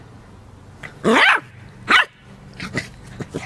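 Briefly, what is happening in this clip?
Puppy yapping at a dandelion seed head: about six short, high barks at uneven gaps.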